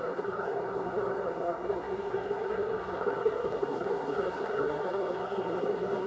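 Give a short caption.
O gauge model Class 53 diesel locomotive running along the track, a steady engine-like hum with several held tones that grows slowly louder as the train comes closer.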